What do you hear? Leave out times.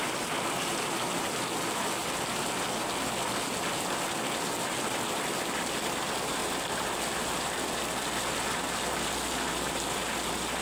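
Heavy tropical downpour: a steady, loud hiss of rain striking the wet street and a parked car, with water pouring off a roof edge.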